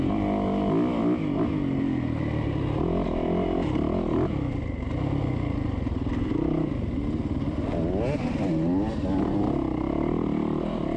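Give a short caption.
Dirt bike engine heard close up from on the bike, revving up and down continually as the rider accelerates, shifts and slows along a trail.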